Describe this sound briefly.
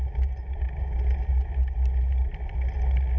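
Fat bike riding over packed snow, heard through a bike-mounted action camera: a loud, steady low rumble with scattered faint ticks.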